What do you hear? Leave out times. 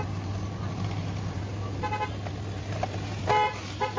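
Car horn sounded in about five short toots, the loudest sounds here, over a low steady hum that stops just after them.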